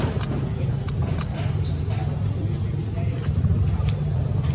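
Steady outdoor chorus of insects: a high, continuous two-pitched trill, over a low rumble, with a couple of faint clicks.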